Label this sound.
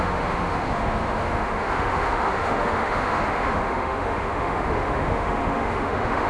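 vehicle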